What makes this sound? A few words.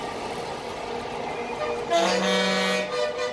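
vehicle horn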